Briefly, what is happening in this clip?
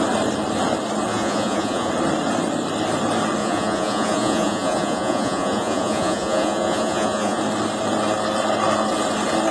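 Helicopter engine and rotor running steadily, a loud continuous noise that holds constant throughout.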